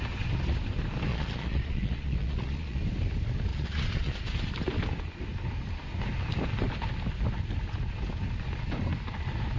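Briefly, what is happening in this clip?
Wind buffeting the microphone as a mountain bike descends at speed over a dirt trail, with the tyres rumbling on the ground and frequent short clicks and rattles from the bike over bumps.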